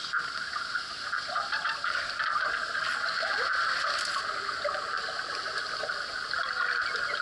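Underwater river soundscape: a dense, steady run of short clicks and pulses, with a few faint rising and falling glides underneath.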